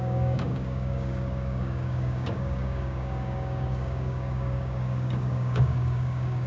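Skid steer engine running steadily under work, with a few sharp metallic knocks, the loudest about six seconds in.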